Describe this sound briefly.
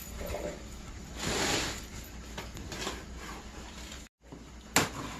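Hands handling a cardboard monitor box and picking at its packing tape: rustling and scraping with a few light clicks.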